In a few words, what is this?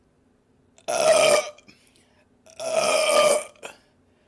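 burp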